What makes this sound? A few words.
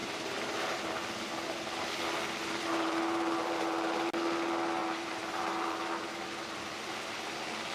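helicopter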